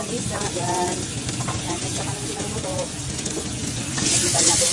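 Fish frying in hot oil in a pan on a gas hob, sizzling steadily and getting louder and brighter about four seconds in.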